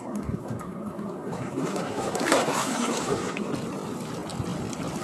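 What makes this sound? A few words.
water waves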